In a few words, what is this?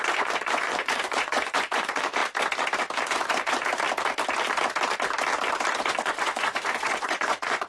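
clapping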